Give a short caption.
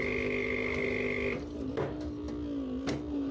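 Scattered knocks and clicks.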